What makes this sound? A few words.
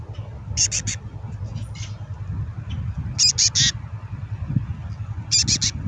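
chickadee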